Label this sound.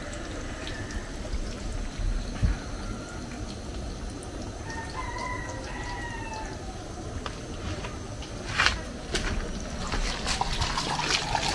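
running water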